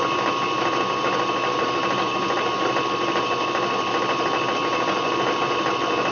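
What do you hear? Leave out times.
Small metal lathe running steadily in low gear, a steady gear whine over the motor, while a die in a tailstock-held guide cuts threads on a quarter-inch brass rod.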